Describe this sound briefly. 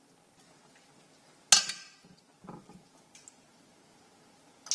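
Sharp clinks and knocks at a stainless steel stockpot as pieces of catfish are put in.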